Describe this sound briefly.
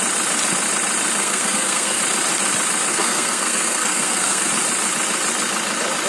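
An engine idling steadily, with a few short knocks from shovels working a grave.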